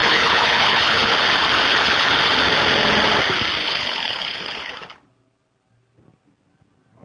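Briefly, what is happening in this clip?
Electric jigsaw cutting through a steel threaded rod clamped in a vise, a really loud steady run with the volume turned down in the recording.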